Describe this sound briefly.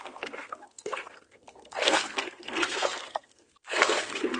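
Wooden paddle stroking through the water beside a small outrigger canoe.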